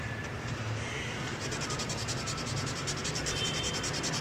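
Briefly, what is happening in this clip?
Coloured pencil scratching on paper as a drawing is shaded in, with a few light taps.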